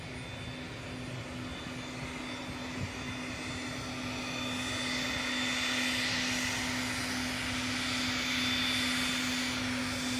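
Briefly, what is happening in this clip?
Cessna Citation Ultra business jet taxiing closer, its twin Pratt & Whitney Canada JT15D turbofans whining at taxi power and growing steadily louder as it approaches.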